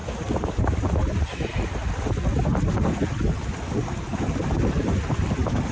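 Wind buffeting the microphone over a small boat's outboard motor running, a gusting, uneven rumble.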